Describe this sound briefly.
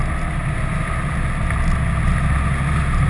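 A vehicle driving on a winding mountain road: steady low rumble of engine, tyres and wind buffeting the camera's microphone, with a faint engine note that rises and falls through the bends.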